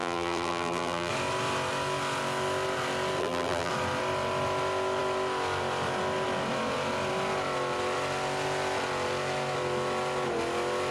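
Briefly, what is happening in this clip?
Old Daimler sedan doing a burnout: its engine is held at high revs, the note wavering a little, over the hiss of the rear tyres spinning and smoking.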